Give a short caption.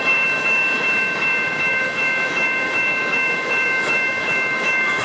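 Loaded coal train cars rolling past on steel rails, with clacking from the wheels and a steady high-pitched tone held throughout.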